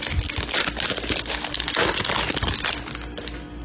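Foil wrapper of a Panini Prizm soccer card pack being torn open and crinkled in the hands, a dense crackling that is loudest about one and two seconds in and dies down after about three seconds.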